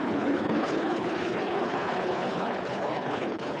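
A pack of Sportsman stock cars running at race speed on a short asphalt oval, their engines blending into one steady, even drone.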